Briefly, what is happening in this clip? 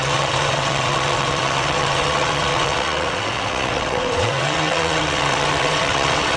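Snowmobile engine running steadily while riding along a snow trail.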